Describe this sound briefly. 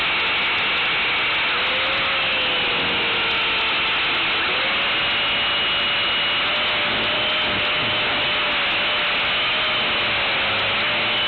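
Align T-REX 450 Pro electric RC helicopter heard from its own onboard camera in flight: a loud steady whine of motor and rotor over heavy rushing noise.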